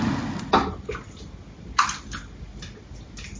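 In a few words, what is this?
frying food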